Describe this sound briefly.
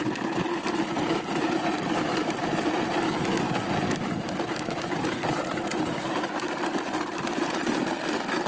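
Wheels of a Green Machine ride-on drift trike rolling over rough asphalt, a steady grinding rumble.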